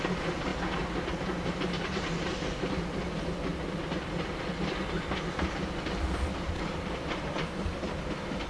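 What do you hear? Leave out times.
Steam-hauled passenger train running on the rails.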